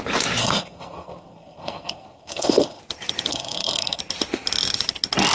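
Fishing reel giving off a fast, even run of ratcheting clicks in the second half, after a few handling clicks and a single louder knock about two and a half seconds in.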